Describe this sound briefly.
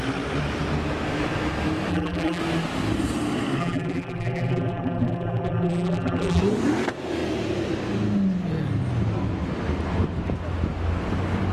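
High-performance car engines revving and accelerating, with the engine note rising and falling.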